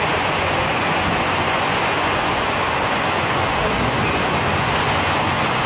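A steady, loud hiss of noise with no distinct events in it.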